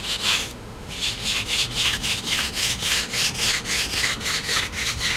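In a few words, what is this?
brush scrubbing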